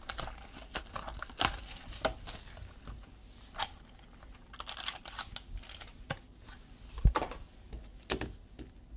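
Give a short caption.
Plastic shrink-wrap and card-pack wrappers being torn open and crinkled by hand.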